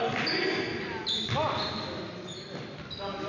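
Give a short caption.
Live basketball in a gym hall: a basketball bouncing on the hardwood floor, sneakers squeaking, and players shouting to each other.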